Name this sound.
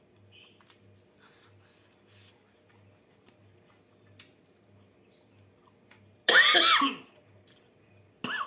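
cough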